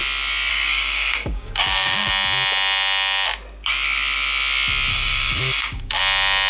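Two electric T-blade hair trimmers, a Lipfi's Barbershop trimmer and a Wahl Detailer, running in turn for a sound comparison: a quieter buzz alternates with a louder, richer buzz, twice each, with switch clicks between the changeovers.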